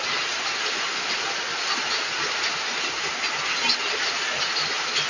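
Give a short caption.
Steady hiss of heavy rain falling, with a few faint clicks of chopsticks against a bowl.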